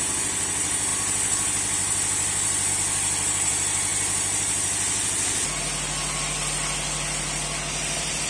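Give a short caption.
Bandsaw mill running steadily, a low even mechanical hum.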